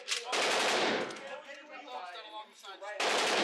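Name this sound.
shotgun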